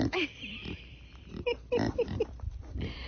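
A kunekune pig grunting in short bursts, one just under half a second in and a quick run of them about one and a half seconds in, as it waits for a treat.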